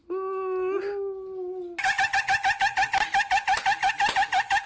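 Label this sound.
human voice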